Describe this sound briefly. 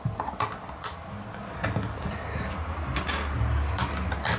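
K'nex plastic rods and connectors clicking as they are pressed and snapped together by hand: faint, sharp clicks at irregular intervals.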